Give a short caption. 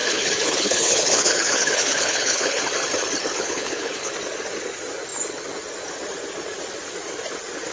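Small electric motors and gearboxes of two RC 4x4 rock-crawler trucks whining as they drive over gravel, with a hiss of stones under the tyres.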